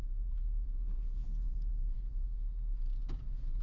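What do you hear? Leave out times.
2018 Jeep Wrangler Sahara's V6 idling, heard from inside the cabin, with scattered clicks and knocks from interior controls being handled.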